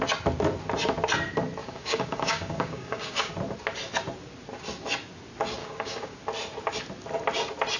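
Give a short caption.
Chalk on a blackboard: many short, quick strokes scraping and tapping as arrowheads are drawn.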